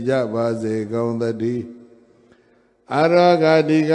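A Buddhist monk's voice chanting Pali blessing verses, holding each note at a steady pitch. It breaks off for about a second just past the middle, then comes back louder near the end.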